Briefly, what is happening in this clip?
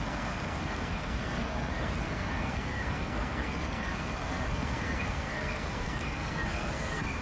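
Steady city-street noise with traffic and a low rumble.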